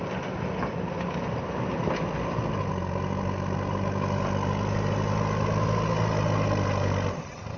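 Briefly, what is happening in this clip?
JCB backhoe loader's diesel engine working hard, its pitch dropping and climbing again several times as the loader bucket pushes and lifts gravel.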